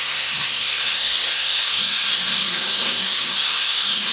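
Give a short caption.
A few sharp knocks.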